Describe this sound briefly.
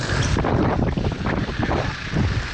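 Wind rushing over a body-mounted action camera's microphone as a skier descends, with skis hissing and scraping on the snow through turns.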